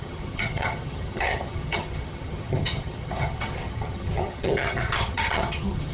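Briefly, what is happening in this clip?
Irregular clicks, scrapes and rustles of fingers and a small tool scrubbing packed dust off the plastic squirrel-cage blades and housing of a 14 cm National bathroom ventilation fan.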